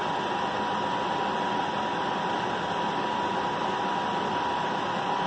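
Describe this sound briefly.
Steady mechanical whir with a constant high whine running through it, like a fan or air-conditioning unit running.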